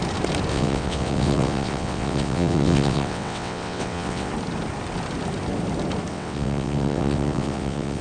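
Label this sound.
thunderstorm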